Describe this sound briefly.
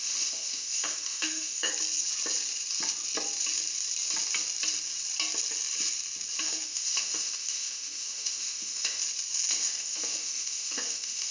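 Sliced red onions sizzling as they sauté in hot oil in a metal pan, with the steady hiss of frying broken by frequent scrapes and taps of a utensil stirring against the pan.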